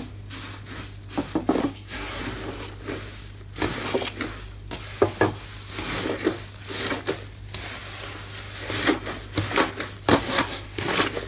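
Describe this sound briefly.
Hands kneading, squeezing and tearing a thick, fluffy red slime. Trapped air gives off rapid, irregular crackles and squishy pops.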